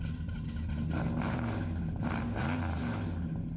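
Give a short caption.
Modified 327 small-block V8 with coated headers running and pulling the car away.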